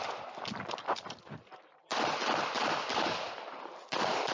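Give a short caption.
Semi-automatic 9 mm pistol fired in rapid strings of shots, close to the microphone, with three short breaks between strings.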